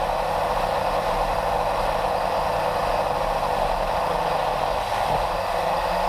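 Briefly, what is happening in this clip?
Steady motor noise and rushing air from a camera riding on an RC model jet in flight. Under the noise a low hum shifts slightly in pitch as the throttle changes.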